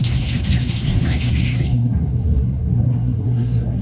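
Soft rubbing of hands rolling a small piece of polymer clay into a ball between the palms, fading out about halfway through, over a steady low room hum.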